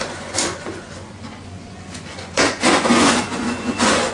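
Cardboard shipping box being handled and its packing tape cut open with a blade. Light knocks and rustles, then from about halfway a few loud scraping, tearing bursts.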